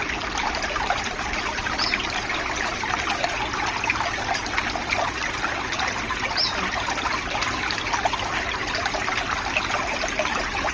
Chaumont-Gistoux, Belgique - The Train river
The Train river, a small stream inside the woods, and sometimes, a distant dog barking.
Chaumont-Gistoux, Belgium, 15 August